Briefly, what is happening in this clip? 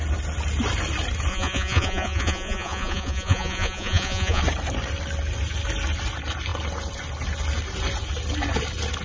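A stream of water pouring steadily into a plastic tub of water, splashing and churning as otters play in it.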